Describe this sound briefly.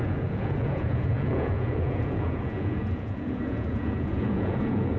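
Twin-engine jet airliner climbing out after takeoff.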